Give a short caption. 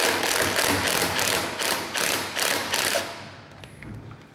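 Cordless impact driver backing a screw out of a metal cover plate.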